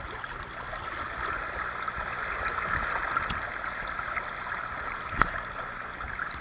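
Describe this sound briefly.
Muddy water sloshing and swirling as a person wades neck-deep through it, pushing a wave ahead, with small splashes and clicks scattered through.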